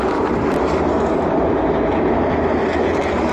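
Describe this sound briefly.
NASCAR Cup Series stock cars' V8 engines running at race speed, many cars heard together as one loud, steady drone.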